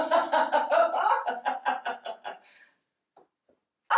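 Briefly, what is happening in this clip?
A woman laughing in four bouts, each a rapid run of ha-ha pulses, with short silences between. This is the deliberate, acted laughter of a laughter yoga exercise.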